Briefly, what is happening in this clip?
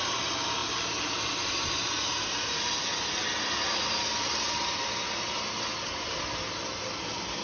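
Large band sawmill running with a steady hum.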